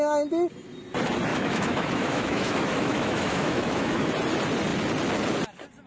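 Loud, steady rush of wind buffeting the microphone, as on a motorcycle at speed. It starts about a second in and cuts off abruptly near the end.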